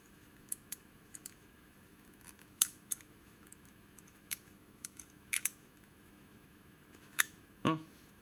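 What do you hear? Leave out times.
A thick steel pick clicking and scraping inside the keyway of an old warded padlock, in scattered, irregular ticks. The pick is being pressed against the padlock's fixed inner elements to try to turn the mechanism open without a key.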